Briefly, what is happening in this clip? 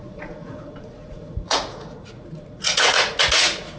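Thin plastic bag crinkling in short, sharp bursts as it is handled, with a faint steady hum underneath.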